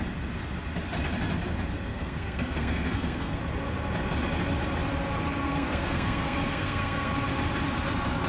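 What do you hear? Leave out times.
Coal train of hopper wagons rolling past.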